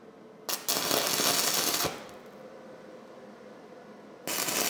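Two short bursts of stick-welding arc crackle on steel, about a second and a half and then about a second long, as when tacking T-joints with a stick electrode.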